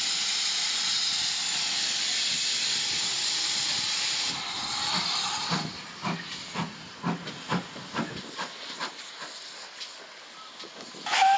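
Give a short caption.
Steam hissing loudly and steadily from the open cylinder drain cocks of a GWR 5101 class large prairie tank locomotive as it gets under way.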